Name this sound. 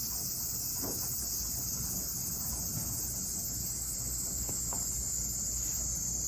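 insects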